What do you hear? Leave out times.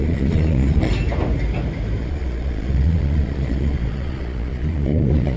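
Freight train's gondola cars rolling slowly past, a steady low rumble with wheel clatter.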